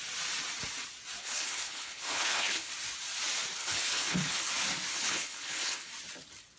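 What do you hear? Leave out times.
Clear plastic wrapping crinkling and rustling in irregular bursts as a guitar hard case is handled and pulled out of its plastic bag.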